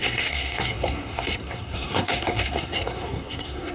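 Paper cards being handled and pulled from a paper pocket: soft rustling with light, irregular taps and clicks.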